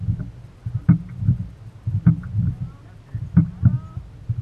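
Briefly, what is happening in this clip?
Small waves slapping against the hull of a fishing boat.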